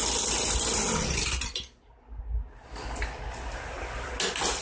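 Stihl BG 65 leaf blower's small two-stroke engine running, then shut off about a second in and spinning down to a stop. A few light clicks and knocks of the blower being handled follow.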